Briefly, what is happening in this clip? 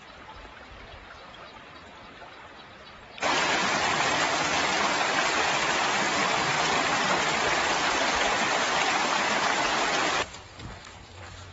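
Shallow creek running over a rocky bed.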